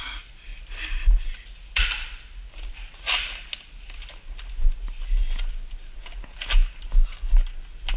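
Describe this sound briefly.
Footsteps and knocks from a body-worn camera being carried around.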